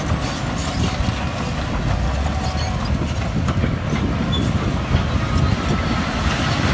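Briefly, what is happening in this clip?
Crawler bulldozer's diesel engine running steadily under load, with frequent clanks and knocks of its steel tracks and gear.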